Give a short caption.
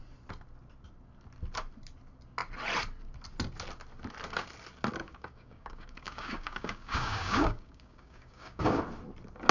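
Plastic wrapping being cut and torn off an aluminium card briefcase with a small blade, crinkling and tearing in irregular bursts, with scattered sharp clicks and knocks from the metal case being handled.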